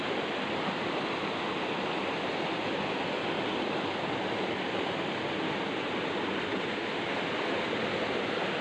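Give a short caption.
Water rushing through a sluice gate and over a low concrete weir: a loud, steady rush of churning white water.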